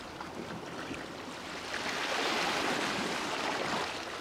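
Sea waves washing against shoreline rocks, a steady rushing that swells louder about two seconds in and eases off near the end.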